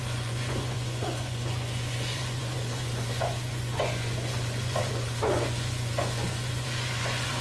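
Beef and vegetables sizzling as they fry in a stainless steel pot on a gas range, while a metal spoon scrapes and knocks against the pot about half a dozen times as the meat is stirred and broken up. A steady low hum runs underneath.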